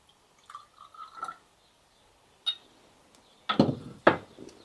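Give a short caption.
A glass reagent bottle and a small glass beaker handled on a lab bench.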